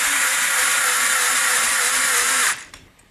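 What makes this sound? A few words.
electric screwdriver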